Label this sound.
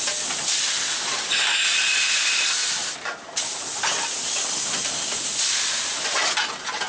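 steam locomotive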